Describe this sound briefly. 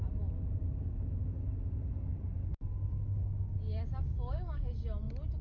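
Steady low rumble of a car driving along a road, heard from inside the cabin, with a voice over it in stretches.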